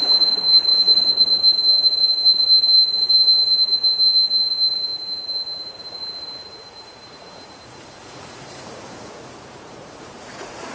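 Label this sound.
tuning fork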